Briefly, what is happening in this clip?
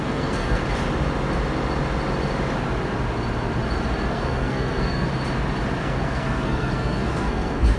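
Dennis Dart SLF single-deck bus under way, heard from inside the saloon: its diesel engine and Allison AT545 automatic gearbox being driven hard, with road noise and body rattles. The engine note changes pitch several times.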